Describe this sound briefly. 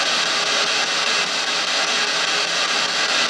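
P-SB7 spirit box sweeping through radio frequencies, played through small stereo speakers: a steady hiss of radio static.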